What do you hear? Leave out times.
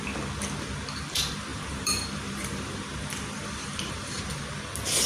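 Mukbang eating sounds from a bowl of chicken noodles: a few sharp clicks while chewing.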